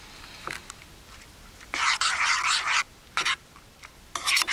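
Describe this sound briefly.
Spoon scraping against a dish of oatmeal in a run of short, irregular strokes.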